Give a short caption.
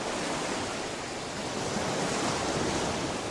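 Ocean surf.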